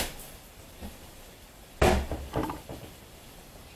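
A few knocks from hard objects being handled: a short bump at the start, a sharp knock about two seconds in that is the loudest, then a couple of lighter knocks.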